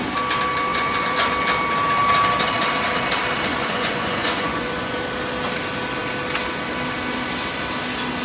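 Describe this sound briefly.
Automatic horizontal hydraulic baler running.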